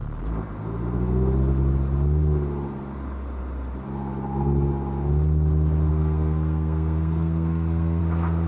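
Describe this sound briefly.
Mazda MX-5's inline-four engine through its stock exhaust, pulling uphill with the revs rising and falling several times.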